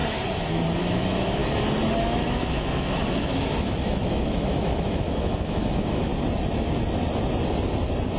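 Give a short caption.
Supercharged 4.0 L V6 Mustang engine pulling hard under acceleration, revs climbing, with heavy wind and road noise at speed in between.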